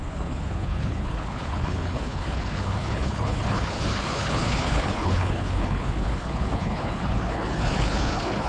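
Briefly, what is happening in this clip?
Steady city street traffic: cars and buses driving past, with road noise and engine hum.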